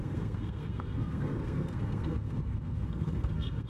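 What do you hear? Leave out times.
Wind buffeting the microphone over the steady rumble of a boat engine and choppy river water.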